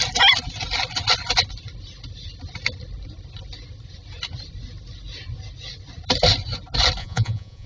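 Common myna moving about inside a wooden nest box: claws scrabbling and dry grass nest lining rustling in bursts as it settles onto its eggs, with a brief call about half a second in.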